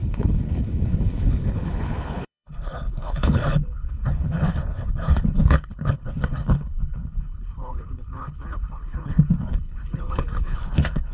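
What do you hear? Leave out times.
Wind and handling rumble on a body-worn camera microphone, with indistinct voices.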